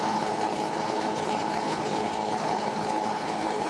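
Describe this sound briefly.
Motorboat engine running at a steady speed.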